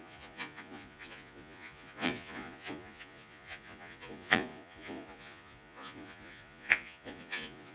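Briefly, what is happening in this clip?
Handling noise as foam and leather are pressed into the bare metal lid of a small tool chest: scattered clicks and light knocks.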